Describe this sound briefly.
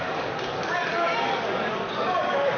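Voices shouting and calling out over and over around a wrestling match.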